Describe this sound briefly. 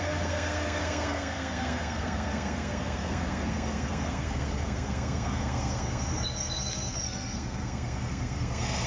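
Class 68 diesel-electric locomotive 68031, with its Caterpillar V16 engine, approaching with a train of coaches: a deep engine drone and rumble that grows louder as it nears.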